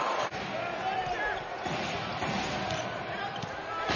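Basketball game court sound: a ball bouncing on the hardwood floor and a few short sneaker squeaks over a steady hum of arena noise, with a brief drop about half a second in where the footage cuts.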